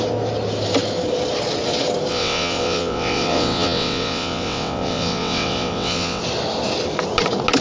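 Sewer inspection camera being pushed through a sewer pipe: the push cable rubs and scrapes steadily, with a sharp click about a second in and a quick run of sharp clicks near the end.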